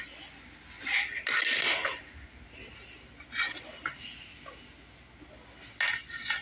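Conair ceramic-plate hair straightener in use: its plates click shut on sections of hair, and the hair rustles as the iron is drawn down through it. There are a few scattered clicks and short rustles, the loudest about one and a half seconds in.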